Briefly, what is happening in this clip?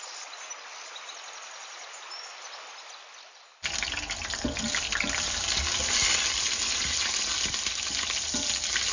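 Food sizzling in hot oil in an enamelled cast-iron skillet as it is sautéed.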